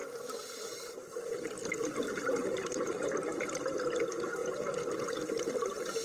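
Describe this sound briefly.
Scuba regulators underwater: the gurgling rush of divers' exhaled bubbles, rising and falling in surges with their breaths.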